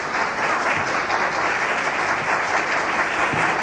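Audience applauding steadily with dense, many-handed clapping at the end of a recited poem.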